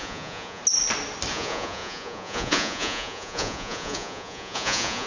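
Punches from boxing gloves landing during sparring: a string of irregular sharp thuds, the loudest about a second in, together with a brief high squeak.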